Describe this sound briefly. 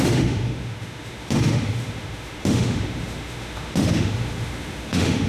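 Strikes landing on Thai pads.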